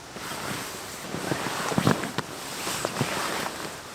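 Rustling and crinkling of a sleeping mat and nylon tent fabric as a person shifts and lies down flat inside a small one-man tent, with a few sharp crackles in the middle.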